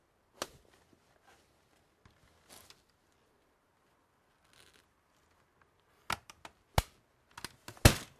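Sharp plastic clicks and snaps from the Acer Aspire laptop's bottom cover as it is pried away from the case and its clips let go: a couple of single clicks at first, then a quick run of snaps in the second half, the loudest near the end.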